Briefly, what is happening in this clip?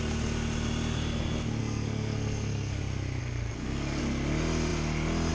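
CFMoto CForce 550 ATV's single-cylinder engine running under throttle, heard from the rider's seat.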